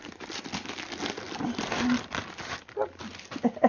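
A cardboard box being pulled open by hand, its flaps and packaging giving a dense run of small crackles and rustles, with a person's brief vocal sounds near the end.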